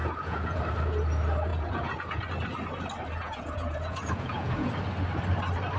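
Tipper truck's diesel engine running with a steady low hum as the truck creeps forward with its bed raised, soil sliding out of the back, with squeaks and light clinks of metal from the truck.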